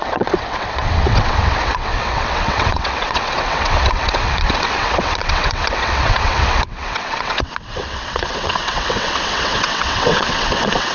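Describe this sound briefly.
Steady rushing water noise, rain or running water, with scattered clicks and knocks.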